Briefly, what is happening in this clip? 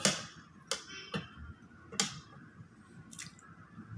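Metal fork and spoon clinking and scraping on ceramic plates while scooping up the last of a meal. The taps and scrapes are irregular, with a few louder clinks.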